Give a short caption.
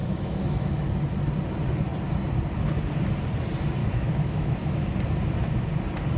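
Steady low rumble inside the cabin of an Airbus A321-200 taxiing: the jet engines at idle and the rolling aircraft heard through the fuselage.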